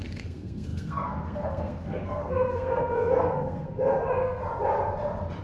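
Dogs whining: a series of long, drawn-out high calls of about a second each, one after another, starting about a second in.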